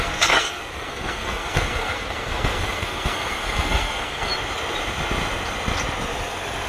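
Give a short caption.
Caterpillar D7F crawler bulldozer's diesel engine working hard as it rips the ground with its rear ripper, with irregular clanking from its steel tracks.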